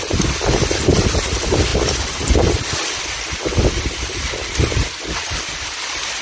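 Wind buffeting the microphone: irregular low rumbling gusts over a steady hiss.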